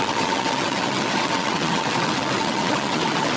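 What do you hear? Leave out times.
Steady background hiss and hum with a faint constant high tone, even throughout, with no distinct knocks or clicks.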